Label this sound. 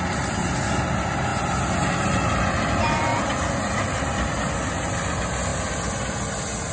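tractor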